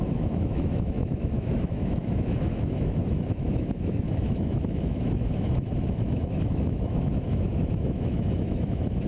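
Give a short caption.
Loud, steady rumble of a car travelling at highway speed: road and wind noise at the microphone, with no other distinct sounds.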